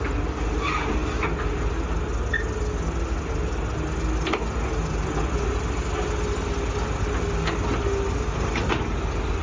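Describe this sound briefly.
Diesel engines of several Caterpillar hydraulic excavators running steadily while digging wet mud, with a few sharp knocks scattered through.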